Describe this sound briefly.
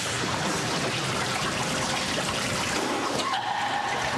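Water poured in a steady stream over the cloth-covered face of a person being waterboarded.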